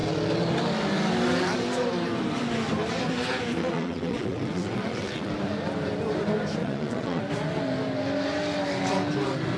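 Several banger-racing car engines revving together at once, their pitches rising and falling as the cars accelerate and back off. A few short knocks stand out, near one and a half seconds in and near the end.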